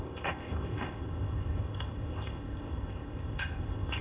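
Close-miked chewing of a mouthful of food, with a few sharp clicks of a plastic fork against the mouth and plate, the last pair as the fork scoops peas off the plate near the end.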